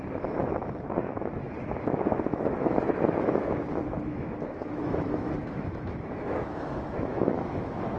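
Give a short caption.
Wind rushing over a bike-mounted camera microphone as the bicycle rides along.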